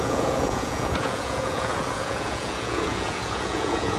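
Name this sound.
boat engine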